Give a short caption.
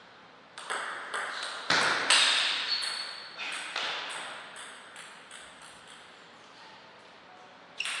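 Table tennis rallies.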